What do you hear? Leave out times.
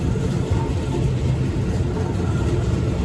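Keisei 3100 series electric train passing close by without stopping.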